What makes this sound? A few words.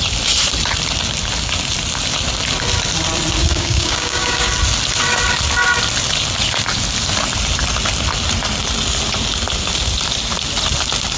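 wood fire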